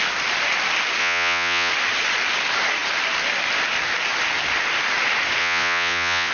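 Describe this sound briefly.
The last chord of a big band dies away.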